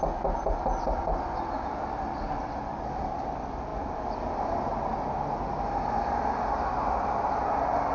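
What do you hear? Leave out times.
A quick run of about six sharp raps at a front door, over a steady background drone with scattered single knocks.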